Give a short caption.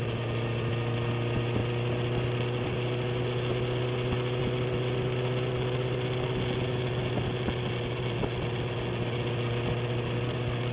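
Inline-four sport motorcycle engine running at low, fairly steady revs.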